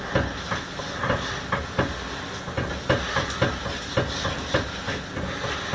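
A utensil stirring thick white chocolate ganache in a stainless steel bowl over a bain-marie, making light, irregular clicks and scrapes against the metal a few times a second over a faint steady hiss.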